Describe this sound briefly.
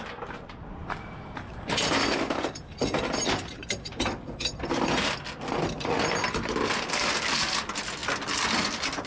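Steel transport chain clinking and rattling, links knocking together and against a metal trailer deck, as it is pulled and hooked onto a lever chain binder by gloved hands.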